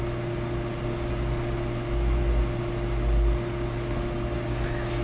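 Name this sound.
room hum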